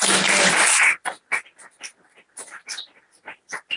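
A loud rustle of paper sheets being handled close to a microphone, lasting about a second, followed by scattered light clicks and taps.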